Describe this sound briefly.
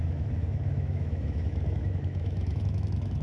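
Street traffic: a steady low engine rumble.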